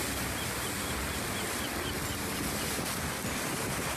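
Wind buffeting the microphone over the rush of sea water past a moving boat, with a low rumble underneath.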